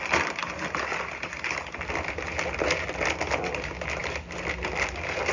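Brown paper mailer envelope rustling and crinkling as it is handled and turned, a dense run of quick irregular crackles.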